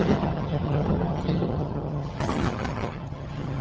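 A thunder-like rumble with a rushing noise, loud at first and slowly fading.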